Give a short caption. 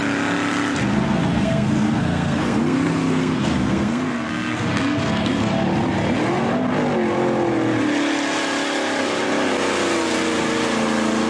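Mega mud truck's engine under hard throttle as it churns through a mud bog.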